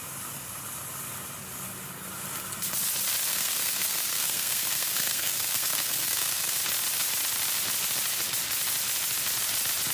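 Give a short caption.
Black Cat 'Close Encounters' ground fountain firework burning: a continuous loud hiss of spraying sparks with dense crackling.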